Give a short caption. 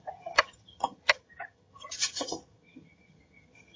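House crow cawing.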